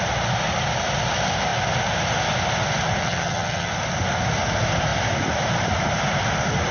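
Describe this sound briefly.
A combine harvester cutting corn and a John Deere tractor pulling a grain cart, their diesel engines and threshing machinery running steadily and loudly.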